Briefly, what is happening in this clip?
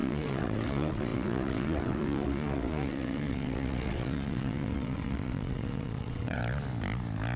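A vehicle engine running without a break, its pitch repeatedly rising and falling as it revs up and down.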